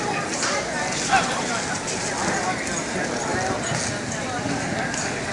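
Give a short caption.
A galloping horse's hoofbeats on soft arena dirt, scattered through a steady murmur of people talking.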